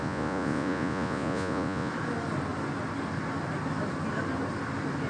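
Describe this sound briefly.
Santiago Metro NS-16 rubber-tyred train running at speed, heard from the driver's cab: a steady rolling drone of tyres and traction motors.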